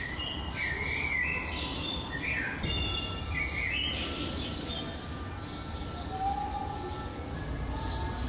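Birds singing: a run of short, gliding chirps in the first half, thinning out later, over a faint steady background hiss.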